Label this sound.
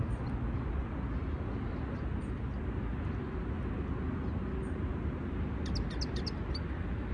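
songbird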